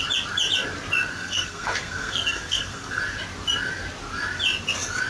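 Young chicks, about ten to twelve days old, peeping faintly: short high cheeps, each sliding down in pitch, a few a second.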